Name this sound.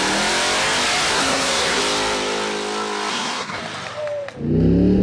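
car engine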